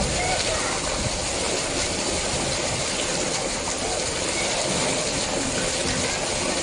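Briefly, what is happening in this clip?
Steady rush and trickle of water in a polar bear's pool.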